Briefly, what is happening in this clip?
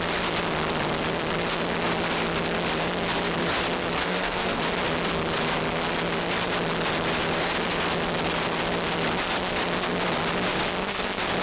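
Multicopter's electric motors and propellers humming.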